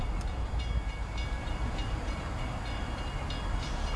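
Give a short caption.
Canadian Pacific diesel locomotive hauling covered hoppers approaching from a distance.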